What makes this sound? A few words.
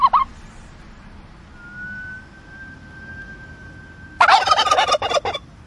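turkey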